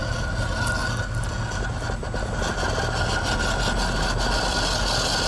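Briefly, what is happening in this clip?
Electric motor and gear drivetrain of a scale RC rock crawler whining steadily as it climbs rocks, with tyres scrabbling on the stone.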